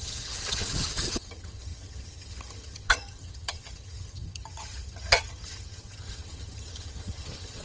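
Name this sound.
campfire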